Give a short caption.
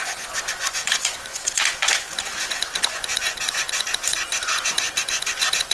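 Wax crayon scribbling back and forth on colouring-book paper: a fast, steady scratching of many short strokes, with a few louder taps now and then.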